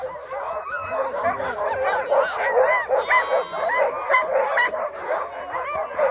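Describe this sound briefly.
A yard full of chained sled dogs barking and yelping all at once: many short, overlapping calls from many dogs with no let-up, the excited din of a sled-dog camp.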